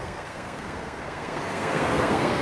Liukuaicuo, Tamsui Dist., New Taipei City - Sound of the waves
Aircraft flying through, Sound of the waves
Zoom H2n MS+XY